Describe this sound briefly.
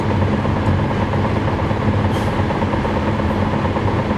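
Cummins ISL9 diesel engine of a NABI 416.15 transit bus, heard from inside the bus, running at a steady, unchanging speed with a low hum.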